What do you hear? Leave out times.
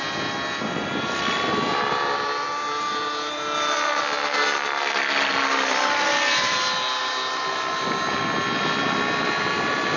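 Align T-Rex 700 radio-controlled helicopter flying manoeuvres.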